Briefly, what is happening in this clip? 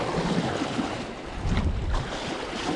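Wind buffeting the microphone in gusts over the wash and slosh of choppy sea water around a sea kayak, with waves surging against a rocky shoreline.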